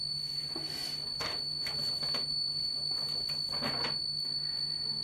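Theremin holding one high, steady tone over a low steady hum, with a few soft clicks and rustles in the middle.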